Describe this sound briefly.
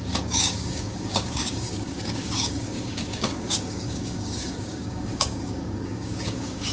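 Working kitchen background: a steady low hum with scattered light clinks and ticks of dishes and utensils.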